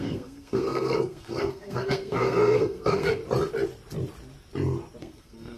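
Domestic pigs grunting in a pen, with people's voices talking over them.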